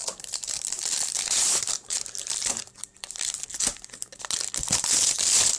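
Hockey card pack wrappers being torn open and crinkled, in two long rustling stretches with quick clicks and card handling between them.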